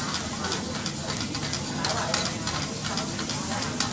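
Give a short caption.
Garlic slices frying in oil on a teppanyaki steel griddle, sizzling steadily, with frequent clicks and scrapes of metal spatulas on the plate as they are turned.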